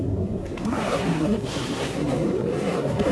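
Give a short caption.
Nylon tent fabric and clothing rustling as someone shifts about inside a small tent, with a zipper being pulled, over a steady low background rumble.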